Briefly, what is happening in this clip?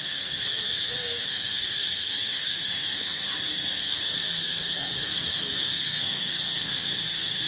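Steady insect chorus, a continuous high-pitched drone that holds unchanged throughout.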